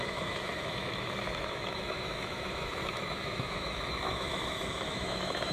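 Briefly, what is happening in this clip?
Electric wheel-drive motor and gears of a Hart 40V self-propelled lawn mower whining as it carries a rider, over a low rumble.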